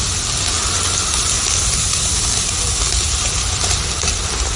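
Meat sizzling on a wire grill over glowing charcoal, with faint scattered pops and crackles.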